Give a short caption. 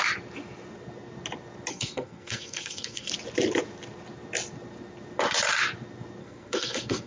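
Scattered small clicks, taps and short scrapes of a precision screwdriver and small screws being worked at the hard-drive bay of an opened tablet. The sounds come irregularly.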